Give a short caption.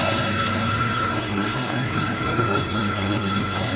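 EG2Tv Ivolga electric train at a platform: a steady electrical whine with several constant tones from its on-board equipment.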